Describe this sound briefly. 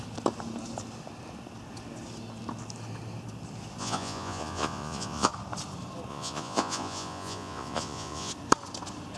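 Tennis ball being hit back and forth on a hard court.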